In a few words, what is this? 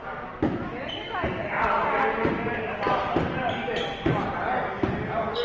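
basketball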